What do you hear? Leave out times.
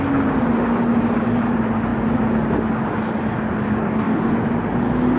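City street traffic noise.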